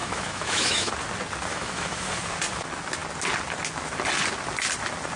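Steady rain, with about half a dozen short, sharp crinkles as a plastic food bag is handled and pulled open.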